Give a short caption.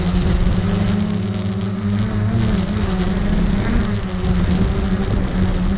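Quadcopter's four electric motors and propellers buzzing in flight, heard from a camera on the craft itself. The hum's pitch wavers slightly throughout, with a thin steady high whine over it.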